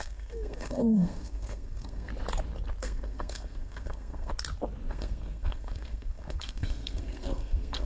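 Khinkali dumplings being chewed with the mouth, with many small sharp clicks. A short hum from the eater about half a second in.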